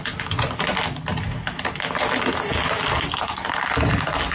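Crinkling and crackling of a plastic bag of baking soda being gripped, twisted and pulled at the top by hand in an attempt to tear it open, with a few dull handling bumps near the end. The bag does not give.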